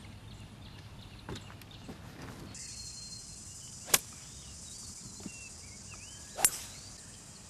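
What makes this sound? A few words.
golf shot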